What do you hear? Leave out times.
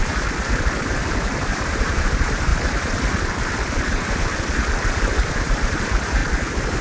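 Fountain water pouring from a concrete spout and splashing into a pool, a loud, steady rushing with no letup.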